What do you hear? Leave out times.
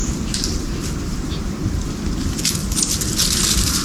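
Gray squirrel moving over dry fallen leaves.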